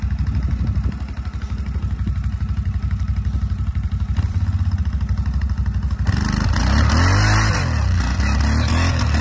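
Quad ATV engine idling with a fast, even beat, then about five and a half seconds in it revs hard, rising and falling in pitch, as the ATV tries to drive out of deep snow with its wheels spinning.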